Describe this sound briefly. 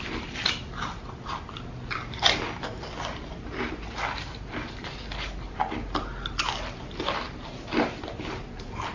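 Close-miked eating.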